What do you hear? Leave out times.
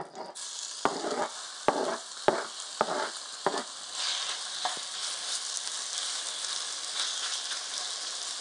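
Diced raw chicken going into a hot pan of coconut oil and vegetables and starting to sizzle.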